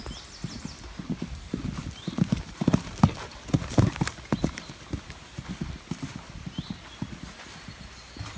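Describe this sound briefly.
Hoofbeats of a horse cantering on a sand arena.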